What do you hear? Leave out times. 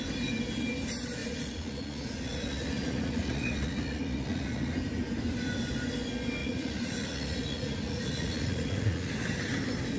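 Double-stack intermodal freight cars rolling past, with a heavy rumble and clatter of steel wheels on rail and steady high wheel squeal.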